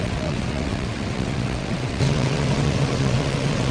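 Steady rushing roar of Victoria Falls. About halfway through it gets louder and a steady low hum joins in.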